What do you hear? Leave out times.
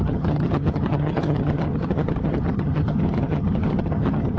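Motorcycle engine running steadily at road speed under heavy wind buffeting on the microphone.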